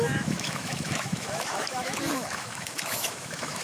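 Shallow seawater sloshing and lapping around people wading waist-deep, with a steady hiss of water and wind.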